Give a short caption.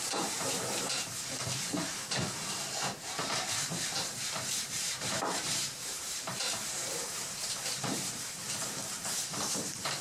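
Shellac polishing pad rubbed in circles over a walnut-veneered tabletop while top-coat shellac is applied by hand: a faint, soft rubbing with many small irregular ticks and taps.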